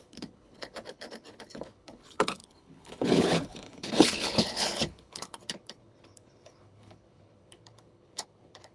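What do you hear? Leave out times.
Hands assembling a 3D printer kit's frame and parts: scattered sharp clicks and taps of small components and fasteners.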